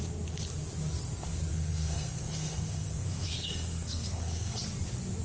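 Outdoor ambience of a steady low hum, with brief rustles of tall grass being pushed through and two short bird chirps, one near the start and one about three seconds in.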